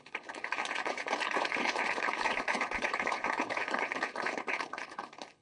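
Audience applauding, a steady patter of many hands that dies away about five and a half seconds in.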